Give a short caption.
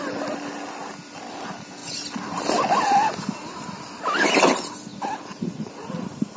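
An Axial Wraith RC rock crawler's electric motor and gears whining as it crawls over rock, with scrapes and knocks from its tyres and chassis and a few louder knocks.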